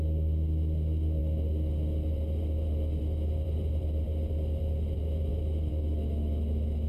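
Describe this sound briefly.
Cessna 152's four-cylinder Lycoming O-235 engine and two-blade propeller droning steadily in cruise flight, heard inside the small cabin.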